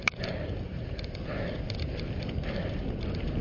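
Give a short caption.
Cyclocross bike ridden fast over bumpy grass and leaves: steady rumble of tyres and wind, with the chain and frame rattling and clicking over the bumps.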